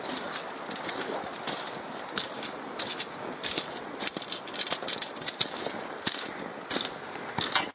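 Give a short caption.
Footsteps clicking irregularly on the metal treads of a wire-mesh swing bridge, over a steady rush of running water.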